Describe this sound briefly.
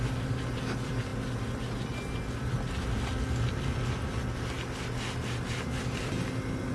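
A steady low motor hum runs throughout, with scattered faint clicks and rustles over it.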